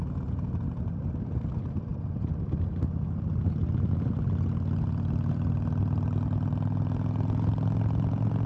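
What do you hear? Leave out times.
A 2005 Harley-Davidson Sportster XL1200R's 1200 cc air-cooled V-twin running under way at a steady cruise.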